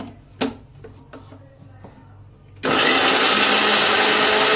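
A few light clicks as the steel jar is fitted onto a Philips mixer grinder. About three seconds in, the motor starts abruptly and runs loud and steady, grinding fried tomato, onion and green chillies into a fine paste.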